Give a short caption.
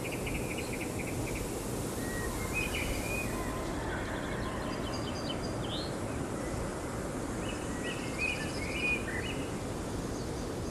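Small birds chirping in quick runs of short, high notes, several times over, above a steady low rush of outdoor noise.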